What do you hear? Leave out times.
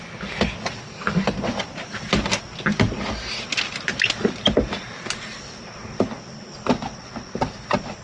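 Squeegee working wet tint film against a truck's door window glass: short, irregular scrapes and squeaks.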